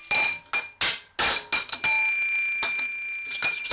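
Steel workpieces knocked together: a filter-drier end plate and a steel pin clink with several sharp knocks, then one strike about two seconds in sets the plate ringing like a bell for about two seconds.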